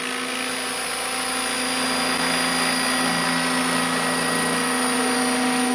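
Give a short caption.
Radio-controlled scale model Bell 206 JetRanger helicopter in flight: a steady, high-pitched whine from its drive with the buzz of the rotors.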